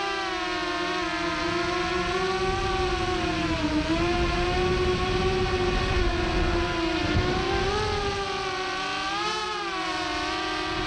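Small FPV racing quadcopter's motors and propellers whining, the pitch dipping and rising as the throttle changes, with a low rush of wind on the onboard microphone.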